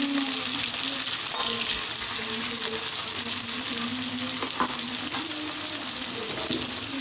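Sliced onions sizzling in hot oil in an aluminium kadhai as a steel ladle stirs them, with a sharp clink of the ladle against the pan about a second in. The onions are being fried on high flame until they turn pink.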